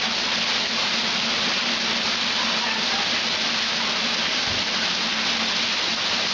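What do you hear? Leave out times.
Heavy rain pouring steadily onto a flooded driveway and carport, falling into standing floodwater.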